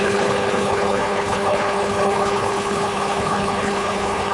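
Steady mains hum with several overtones, under a faint hiss, from a rewound microwave oven transformer whose one-turn cable secondary is shorted through a steel rod to heat it red-hot.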